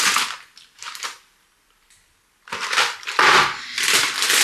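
Grocery packaging and shopping bags rustling and knocking as items are unpacked, with a sharp knock about three and a half seconds in. The noise stops dead for about a second in the middle.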